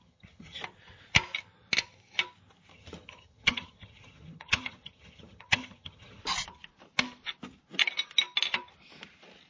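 Hand tools working bolts on an engine's cylinder head: sharp metallic clicks and clinks, irregular, about one or two a second, with a quicker run of clicks about seven and a half seconds in.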